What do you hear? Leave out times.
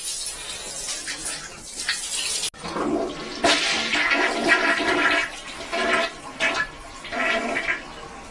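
Toilet flushing.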